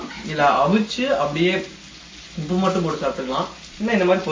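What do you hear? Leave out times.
Talking in several stretches over a steady sizzle of food frying in a pan on the stove, which comes through in the pauses.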